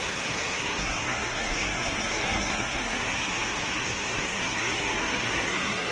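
Small waves breaking and washing up on a Lake Michigan beach: a steady wash of surf, with wind rumbling on the microphone.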